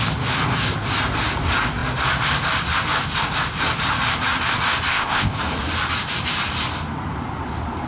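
Ratchet wrench clicking in a fast, even rhythm as the transmission (CVT) cover bolts are run in; the clicking stops about six and a half seconds in, and a single sharp click follows near the end.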